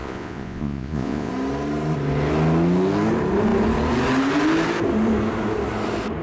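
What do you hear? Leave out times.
Porsche 911 (991.2) twin-turbo flat-six through a QuickSilver active sport exhaust, accelerating hard through the gears: the engine note climbs again and again, each rise cut off by an upshift and starting lower.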